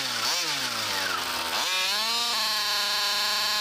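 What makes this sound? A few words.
RC car engine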